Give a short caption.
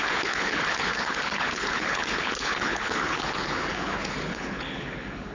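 Audience applause, many hands clapping, fading away steadily.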